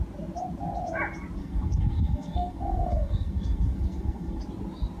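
Outdoor birdsong: a low cooing call, a short note followed by a longer one, heard twice, among faint high chirps from small birds, over a low background rumble.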